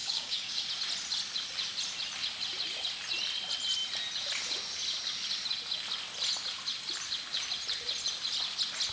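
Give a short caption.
Baya weavers chattering: a continuous stream of rapid, high chirps, with a short lower whistle now and then.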